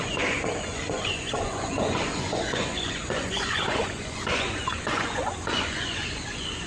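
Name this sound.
canoe paddle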